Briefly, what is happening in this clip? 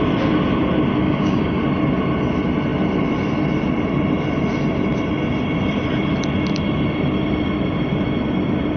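Madrid Metro Line 12 train running through the tunnel, heard from inside the car: a steady rumble and hum with scattered light clicks. It gradually gets quieter as the train pulls into the station.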